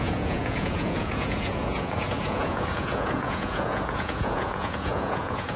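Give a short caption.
Carton folder gluer running.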